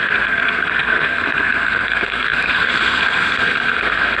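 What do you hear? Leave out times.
Steady rushing wind and road noise of a bicycle ride on a wet road, heard through a cyclist's action-camera microphone.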